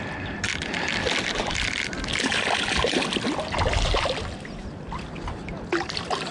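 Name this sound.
fish splashing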